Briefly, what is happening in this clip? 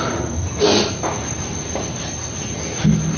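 Teak (sagwan) kitchen cabinet doors being opened and shut by hand.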